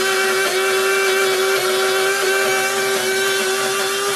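Electric mixer grinder running at full speed with a steady, unchanging whine, grinding leftover rajma curry to a coarse paste in its steel jar.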